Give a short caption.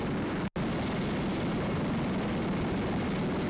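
Three-engine CH-53E Super Stallion helicopter running on the ground with its rotor turning.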